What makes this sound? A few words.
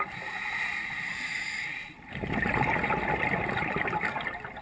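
scuba bubbles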